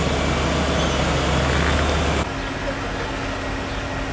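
ABG P7820D asphalt paver's diesel engine running steadily at work, with a strong low hum, as a tipper truck feeds asphalt into its hopper. A little over two seconds in the sound cuts abruptly to a HAMM tandem roller's engine running, quieter, with one steady hum.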